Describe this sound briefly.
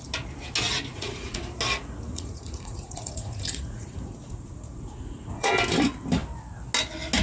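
Metal ladle stirring and scooping soup in a steel cooking pot.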